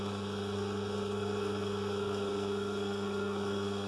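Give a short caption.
Split-phase induction motor running steadily at full speed, a constant electrical hum.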